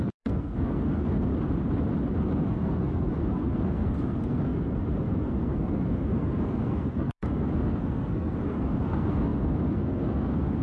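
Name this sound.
car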